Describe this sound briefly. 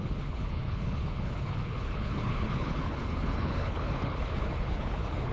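Motorcycle engine running steadily while riding, with wind buffeting the microphone.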